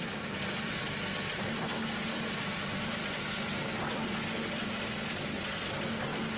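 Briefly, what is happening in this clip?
HAMAC concrete pump running steadily while pumping concrete on site: a continuous machine drone with a constant low hum and no pauses.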